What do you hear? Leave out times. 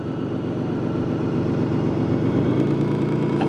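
RC Scania V8 truck's sound module playing a steady V8 diesel engine note through its speaker.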